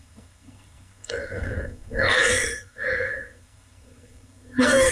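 A person's soft breathy sighs, three short ones starting a little over a second in, then a louder breath or start of a laugh near the end.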